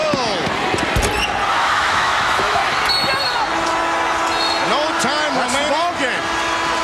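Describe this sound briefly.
Arena crowd noise with a basketball dribbled on a hardwood floor and sneakers squeaking.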